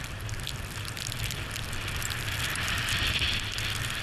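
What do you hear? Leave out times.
Steady hiss of snow sliding and crunching beneath a forward-moving camera, full of irregular crackles, over a low rumble of wind on the microphone.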